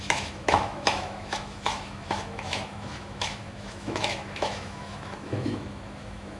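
A spoon stirring a stiff, crumbly flour-and-curd mix in a bowl, knocking and scraping against the bowl about two or three times a second, the strokes thinning out in the last couple of seconds.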